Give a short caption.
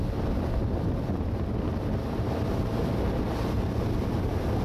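A motorboat underway over open water: wind buffeting the microphone in a steady heavy rumble, with the rush and hiss of water along the hull.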